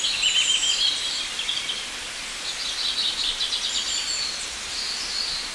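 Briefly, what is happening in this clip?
Small birds chirping and twittering: many short, high calls and quick trills overlapping, some sliding in pitch, over a faint steady hiss.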